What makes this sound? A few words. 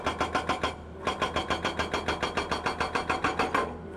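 hydraulic breaker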